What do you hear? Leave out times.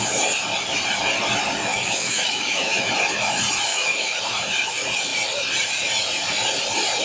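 Horizontal log band saw cutting lengthwise through a log, giving a steady rasping hiss of the blade in the wood, with a few faint knocks.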